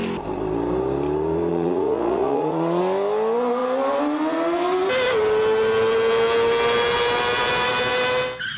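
Motorcycle engine accelerating, its pitch climbing steadily for about five seconds, then holding at a high steady pitch before dropping away near the end.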